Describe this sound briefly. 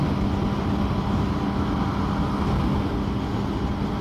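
Suzuki GSX-S750's inline-four engine running at a steady highway cruise, with heavy wind rush over the rider.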